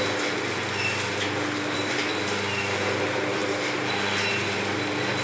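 Vertical form-fill-seal pouch packing machine running: a steady motor hum with faint short high ticks repeating roughly once a second as it cycles.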